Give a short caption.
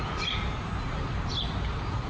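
Birds chirping in short scattered calls.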